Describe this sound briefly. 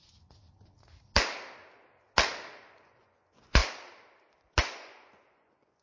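Revolver shots: six sharp cracks.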